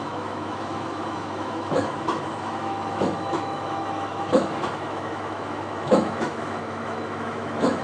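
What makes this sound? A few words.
printing press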